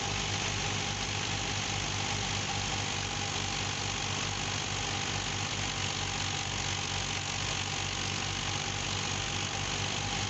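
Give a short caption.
Ghazi 480 tractor's engine running steadily under load as it drives a PTO wheat thresher being fed with wheat straw. The thresher adds a steady rushing noise over the engine's low beat.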